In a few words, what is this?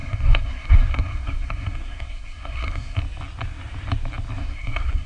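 footsteps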